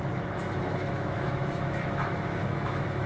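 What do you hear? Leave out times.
Steady factory machinery hum with a constant low drone and background hiss, and a few faint knocks.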